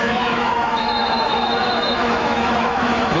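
Stadium crowd under the steady, droning hum of vuvuzelas, with a referee's whistle blown for about a second, a little over half a second in.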